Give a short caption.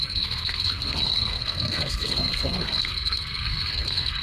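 Wind rumbling on the microphone with water splashing softly, under a steady high-pitched hum.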